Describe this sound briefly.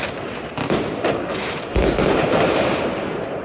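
Aerial fireworks salute.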